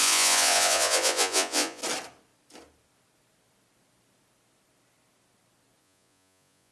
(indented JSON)
{
  "title": "Montreal: Apt., Terrasse St. Denis - Apt. 407 334, Terrasse St. Denis",
  "date": "2008-06-18 15:00:00",
  "description": "equipment used: Nagra Ares MII\nKitchen extractor fan",
  "latitude": "45.52",
  "longitude": "-73.57",
  "altitude": "35",
  "timezone": "America/Montreal"
}